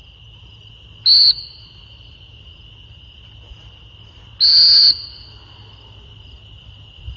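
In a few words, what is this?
dog whistle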